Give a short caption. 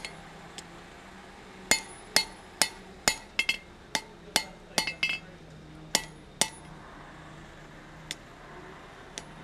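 Blacksmith's hand hammer striking a red-hot mild steel bar on an anvil: light cleanup blows in runs of several strikes, each with a short metallic ring.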